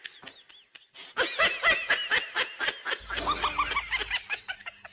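High-pitched laughter, a fast run of short 'ha' notes about five a second, likely a comic laugh effect laid over the sketch.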